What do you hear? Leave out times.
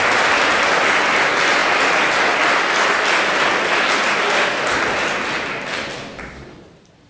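Audience applauding.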